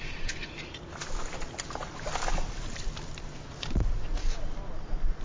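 Angler bringing a hooked fish to the boat: scattered clicks and a short rush of water-like noise, then a single sharp knock a little over three and a half seconds in, as the landing net is taken up.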